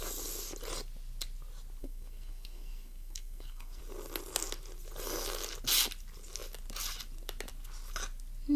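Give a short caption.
Teeth crunching through raw crab shell, with chewing in several bouts.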